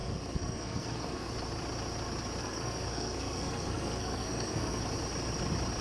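Crane truck engine running steadily while it holds a transformer on its hoist chain, with a thin steady high whine on top.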